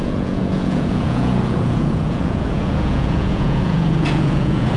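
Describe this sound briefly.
Steady low rumble of wind and road noise from a vehicle riding along a concrete street.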